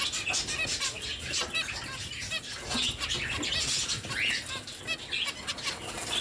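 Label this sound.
finch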